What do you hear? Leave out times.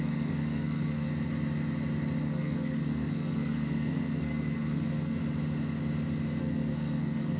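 Heavy engine of a tree-trimming crew's bucket truck and brush chipper running at one steady speed: a constant, unchanging drone.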